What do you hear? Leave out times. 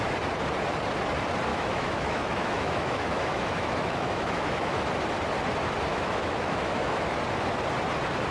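Shallow rocky river rushing over a small cascade and rapids: a steady, even rush of water that does not change.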